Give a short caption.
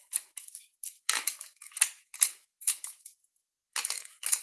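Bolts being loaded one by one into the magazine of a Steambow AR-6 Stinger pistol crossbow: a string of short, irregular clicks, scrapes and rattles as each bolt is slid in.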